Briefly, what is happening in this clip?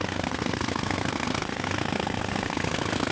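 1915 Harley-Davidson V-twin engine running with a rapid, uneven firing beat at a fast idle.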